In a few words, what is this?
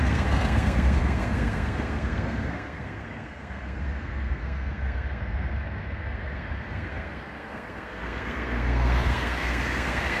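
diesel locomotive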